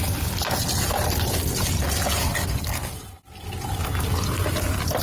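A thin stream of tap water splashing onto plastic toy cars on wet concrete, with a few sharp knocks of the plastic toys being handled. The water sound drops out briefly about halfway through.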